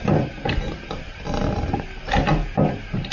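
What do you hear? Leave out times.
Hand pop-rivet gun being squeezed over and over, its handles and jaws clicking as they grip and pull the rivets.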